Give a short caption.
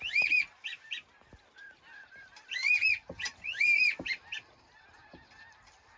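Geese honking: short, high, arched calls in about five separate bursts.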